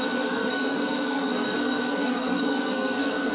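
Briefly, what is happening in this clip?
Wet/dry shop vacuum running steadily while vacuuming dust off overhead steel trusses through a long hose and wand: an even rushing hum with a steady high whine.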